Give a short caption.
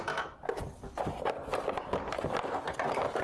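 Wire harness and rubber grommet being worked through a Nissan Rogue LED headlight's hard plastic housing by hand: a steady run of scraping and rustling with many small clicks of plastic and wires.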